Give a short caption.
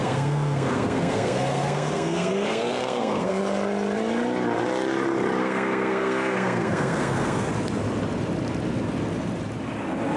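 Engines of lifted mud trucks on giant mud tyres running hard through deep floodwater, with the tyres churning the water.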